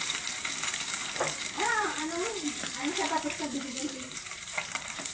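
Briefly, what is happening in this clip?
Smoked fish (tinapa) sizzling as it fries in hot oil in a pan.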